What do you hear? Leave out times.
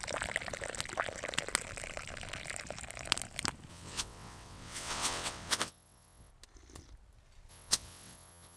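Hot spruce tea poured from a metal pot into a wooden kuksa cup, with the fire in a small wood stove crackling.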